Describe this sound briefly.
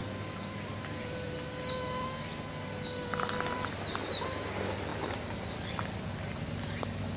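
Chorus of singing insects, crickets or their kin: one steady high-pitched trill without a break, with scattered short chirps higher up.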